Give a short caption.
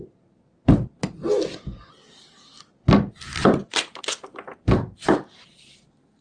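Kitchen knife chopping and slicing fruit on a plastic cutting board: runs of quick, regular strokes with pauses between them.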